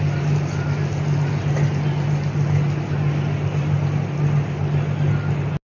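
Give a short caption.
Tiger prawns sizzling in hot mustard oil in a nonstick frying pan, with a wooden spatula scraping and lifting them out, over a steady low hum.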